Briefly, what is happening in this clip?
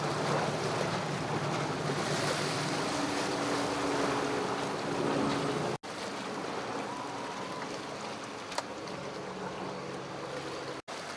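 Seawater surging and washing against rocks with a steady hiss, under the low drone of a passing boat's engine.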